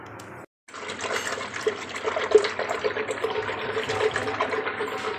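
Wooden hand churner (mathani) spun back and forth in a clay pot of yogurt thinned with water and gram flour, the liquid sloshing and splashing rapidly as the yogurt is churned smooth. The sound drops out for a moment just before the first second, then runs on steadily.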